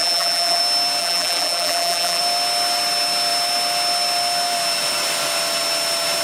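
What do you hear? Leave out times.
Hoover bagless cyclonic vacuum cleaner running steadily with a high whine under heavy suction, its airflow blocked so the vacuum gauge sits in its red zone.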